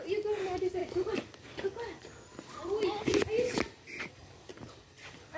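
Voices talking quietly in the background, with a sharp click about three and a half seconds in.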